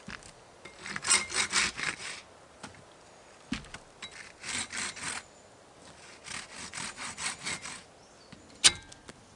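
Hand saw cutting through a dead branch in three bouts of quick back-and-forth strokes, with a single sharp crack near the end.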